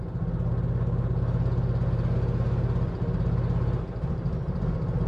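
Forklift engine running steadily, dropping to a quieter idle just after the start.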